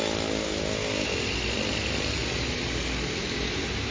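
A small motorcycle engine running close by, its pitch drifting slightly before it fades after about a second, leaving steady street traffic noise.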